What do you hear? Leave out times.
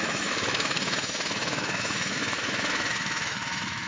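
Airbus H145 helicopter turning its rotor on the ground.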